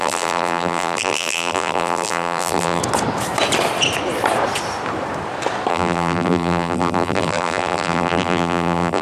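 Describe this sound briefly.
Tennis rally on a hard court: sharp pops of the ball off the rackets and the court.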